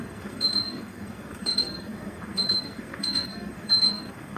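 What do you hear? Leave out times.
General-brand split-type inverter air conditioner indoor unit running its fan on low, a steady airflow hiss, with about seven short high beeps at irregular intervals as the unit acknowledges remote-control commands.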